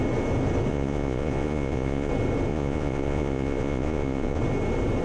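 Helicopter cabin noise in flight: a loud, steady drone of engines and rotor with a thin, steady high whine running through it.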